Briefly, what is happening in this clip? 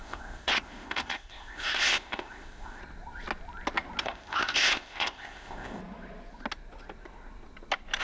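Pump-action shotgun being handled and cycled.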